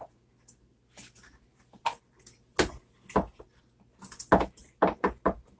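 Wooden spoon stirring apple chunks in water inside a large glass jar, knocking against the glass in an irregular series of short knocks that come closer together in the second half. The stirring dissolves the sugar for an apple cider vinegar ferment.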